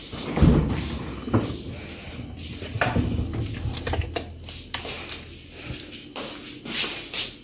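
Refrigerator being opened and a carton of oat milk taken off its shelf and handled, giving a run of small clicks and knocks with a low rumble in the first half. Near the end comes a sharper knock.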